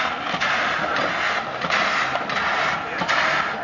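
Replica 1769 Cugnot fardier steam carriage under way, its steam engine chuffing in a steady rhythm of about three hissing puffs every two seconds, with a mechanical knocking clatter beneath.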